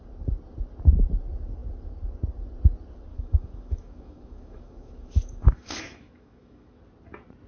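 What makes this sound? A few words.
hand handling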